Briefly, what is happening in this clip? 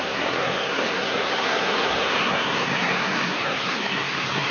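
Jet engines of a Boeing 737 Next Generation (CFM56-7B) heard from a distance during the landing rollout: a steady rush.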